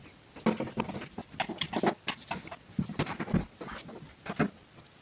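Irregular clicks and knocks from handling an LED TV's plastic back cover and a screwdriver, with one heavier knock a little after three seconds in and two sharp clicks near the end as the set is turned over.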